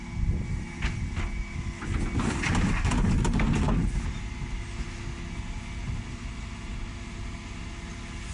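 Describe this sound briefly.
Dennis Eagle Elite 6 bin lorry running steadily at the kerb, its Terberg bin lift working, with about four loud bouts of clattering and banging as wheelie bins are lifted and tipped into the rear hopper.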